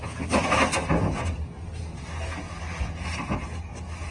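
Rubbing, scraping and rustling of parts and plastic packaging being handled on a pickup truck's front end, loudest about a second in, with a few light knocks later and a low steady hum underneath.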